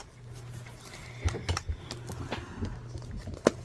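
Hard plastic toy ball halves being handled and pressed together: a scattering of light clicks and taps, the sharpest about three and a half seconds in.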